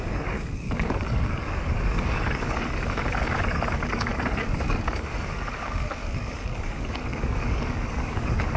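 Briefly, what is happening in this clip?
Wind rushing over the action camera's microphone and mountain-bike tyres rolling over loose gravel on a fast descent, with a few short knocks from the bike over bumps.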